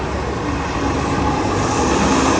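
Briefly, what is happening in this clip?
City transit buses running and pulling away, engines running steadily.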